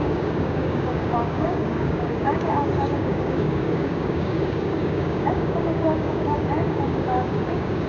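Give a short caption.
Steady low hum of a ship heard from its open deck, with indistinct voices of people talking in the background.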